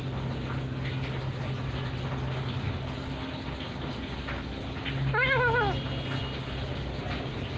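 A single wavering, pitched call from an Alexandrine parakeet about five seconds in, lasting under a second, over a steady low hum.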